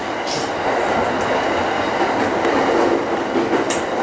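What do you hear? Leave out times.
Yamanote Line electric commuter train running, heard from inside the front car: a steady rumble of wheels on rails with a few sharp clicks.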